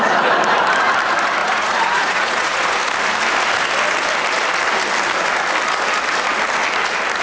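Studio audience applauding, a steady clapping that dies away near the end.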